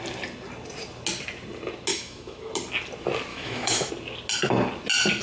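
Chopsticks clicking and tapping against a ceramic bowl: a handful of scattered light clinks.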